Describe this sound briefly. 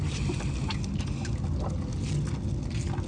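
Water dripping, trickling and splashing as a gill net is hauled wet out of the river, with many small scattered knocks over a steady low rumble.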